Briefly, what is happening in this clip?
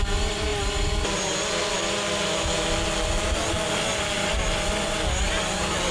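Quadcopter drone's propellers whining steadily.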